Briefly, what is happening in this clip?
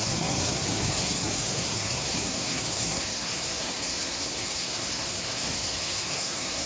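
Heavy rain mixed with small hailstones pelting a wet street and paving in a steady hiss.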